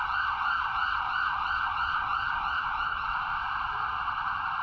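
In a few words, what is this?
siren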